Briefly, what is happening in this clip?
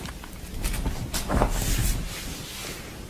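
Kitten's paws patting, scratching and landing on a cloth-covered surface as it pounces at a toy.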